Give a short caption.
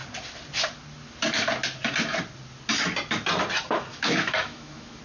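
Hard plastic knocking and clattering as a DJI Phantom 1 quadcopter is handled, lifted and set down on a desk: several short bursts of knocks.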